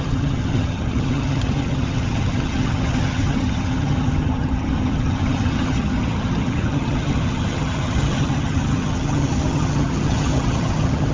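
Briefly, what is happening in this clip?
Diesel engine of a fishing boat running steadily as it passes close by, with the wash of water around the hull.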